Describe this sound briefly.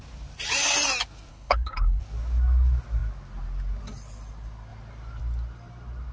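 Cordless drill boring through a thin metal bracket.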